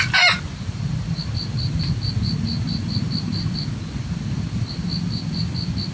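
The tail of a loud rooster crow, ending with a short last note under half a second in. It is followed by a faint, high, pulsing chirp of about five notes a second, heard in two runs.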